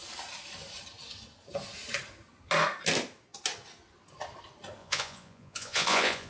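Plant pots being handled and set down, a series of knocks and clatters, the loudest about three seconds in and again about six seconds in.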